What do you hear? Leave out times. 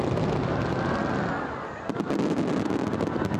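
Aerial fireworks shells bursting in a rapid barrage, the bangs coming so close together that they overlap into a dense, continuous crackle and boom.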